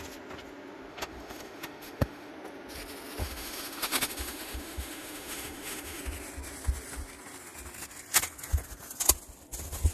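Bubble wrap and plastic packaging rustling and crinkling as it is handled and unwrapped, with a few sharp crackles scattered through it.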